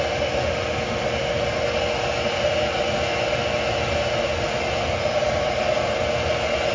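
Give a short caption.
A few spoon taps and scrapes against a glass mixing bowl.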